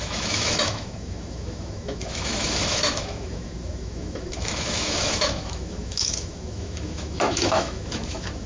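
Industrial lockstitch sewing machine stitching in three short runs of about a second each, sewing a suit sleeve into the jacket's armhole in stops and starts while the cloth is eased in by hand. A few sharp clicks follow in the second half.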